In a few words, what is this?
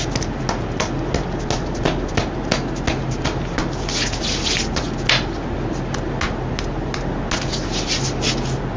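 slime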